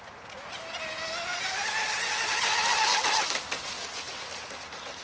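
Sigma Evo RC speedboat's motor whining as it runs at speed across the water, rising in pitch and getting louder, then falling away abruptly about three and a half seconds in.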